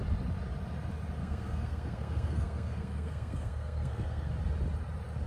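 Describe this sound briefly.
John Deere loader tractor's engine running steadily while working a pile of chicken litter.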